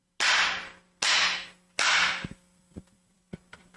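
Bamboo jukbi clapper struck three times, evenly spaced, each sharp clack trailing off briefly in the room: the signal to enter meditation before a Korean Buddhist chanting service. A few faint knocks follow near the end.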